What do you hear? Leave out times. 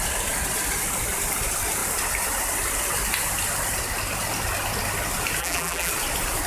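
Heavy rain pouring down steadily, with water streaming off the porch roof edge.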